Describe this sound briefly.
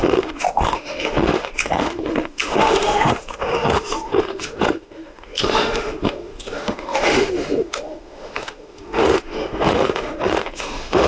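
Close-up biting and crunching of a hard, frost-covered frozen chunk, with chewing between bites.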